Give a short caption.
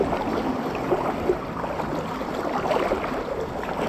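Seawater sloshing and splashing close to the microphone as waves wash in, with wind on the microphone.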